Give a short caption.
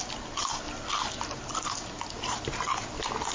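Close-up mouth sounds of two people eating chicken adobo and rice with their hands: wet chewing and lip smacking, with many short sharp clicks.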